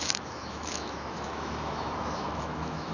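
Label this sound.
outdoor ambience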